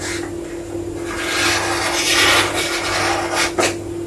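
Felt-tip marker writing a small letter u on a hand-held sheet of paper: a faint scratchy rub of the tip, loudest just past halfway, with a brief tap near the end.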